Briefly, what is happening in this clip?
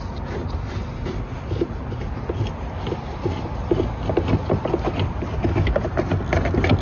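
Screwdriver and metal tool clicking, tapping and scraping against the plastic door trim panel of a VW Golf Mk6 while it is worked loose.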